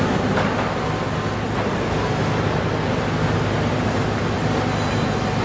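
Concrete mixer truck's diesel engine running steadily: a constant low hum under an even wash of mechanical noise.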